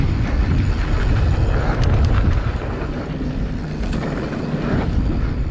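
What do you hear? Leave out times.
Wind buffeting the microphone of a helmet-mounted action camera while riding a mountain bike, with its tyres rolling on a dirt trail and a few sharp clicks and rattles from the bike.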